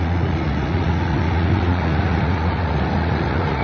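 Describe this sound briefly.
Lovol combine harvester running steadily as it harvests rice, its engine and threshing machinery giving a continuous low hum.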